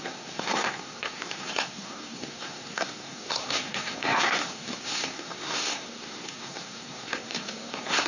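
Clear plastic sheet protectors in a ring binder crinkling and rustling as the pages are turned: a string of faint, short rustles, the loudest about halfway through.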